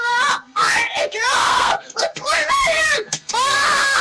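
A child's loud, high-pitched screams and yells in excited play, a string of held cries that slide up and down in pitch with short breaks between them.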